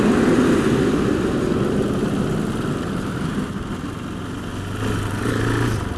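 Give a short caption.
KTM 690 Enduro's single-cylinder engine running at riding speed on a dirt road, heard under a steady rush of wind and road noise.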